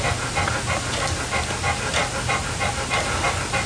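A dog panting close by, in quick, even breaths.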